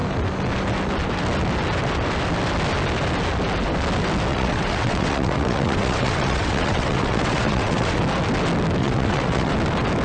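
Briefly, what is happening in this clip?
Motorcycle engine running at a steady cruising pace, with heavy wind rush on the onboard microphone.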